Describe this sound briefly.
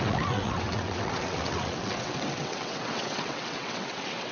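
Film-set pyrotechnic explosion.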